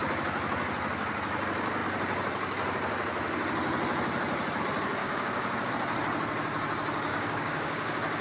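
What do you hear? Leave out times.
A Great 42-head, 4-colour multi-head embroidery machine running steadily, its needle heads stitching in a fast, even rhythm.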